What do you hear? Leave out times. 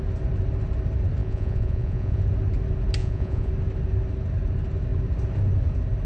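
Towboat's diesel engines running steadily under way, a low drone with a steady hum, heard aboard while pushing a tow of tank barges.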